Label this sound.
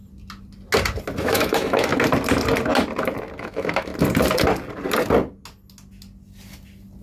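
plastic packaging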